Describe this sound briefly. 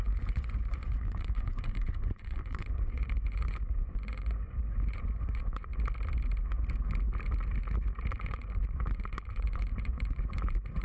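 Loud wind buffeting and rumble on a GoPro camera riding on a mountain bike over a rough, stony dirt track, with frequent small knocks and rattles from the bumps.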